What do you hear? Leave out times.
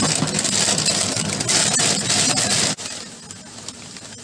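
Baking paper crinkling and rustling as hands fold it in a metal baking tray.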